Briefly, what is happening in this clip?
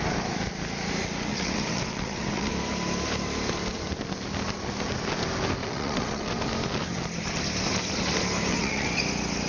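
Onboard sound of an indoor racing kart at speed: its motor's pitch climbs steadily along the straights and drops back for the corners, several times over, with wind noise on the camera.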